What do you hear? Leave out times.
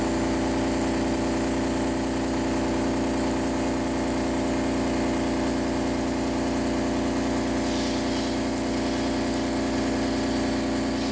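Correa FOX 40 milling machine cutting a metal block: a steady drone of the spindle and cutter, with several held tones.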